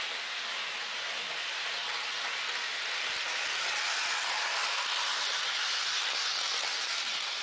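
Electric model train running on sectional track, its motor and wheels making a steady whirring rattle. It grows louder about four seconds in as the train passes close by, then falls back.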